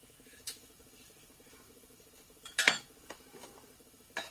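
Metal kit parts and bagged hardware clinking as they are picked up and set down: a few sharp separate clinks, the loudest about three seconds in, over a faint steady hum.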